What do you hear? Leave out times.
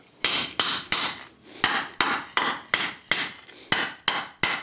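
Hand hammer striking a hot 12-gauge sheet-iron skillet blank on an anvil.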